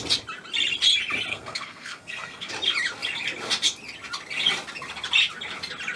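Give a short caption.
A flock of budgerigars chattering and squawking: a dense, steady run of short, high chirps and warbles.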